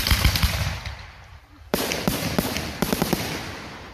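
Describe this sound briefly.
Aerial fireworks exploding in two quick volleys of sharp bangs.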